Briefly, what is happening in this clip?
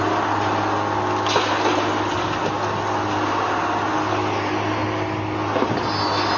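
Heavy demolition machinery running at a demolition site.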